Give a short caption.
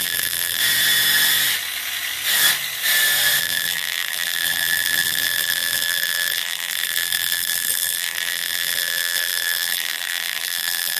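Angle grinder with a wire brush attachment running against a pine board, brushing out the soft grain so the hard grain stands up in an aged texture.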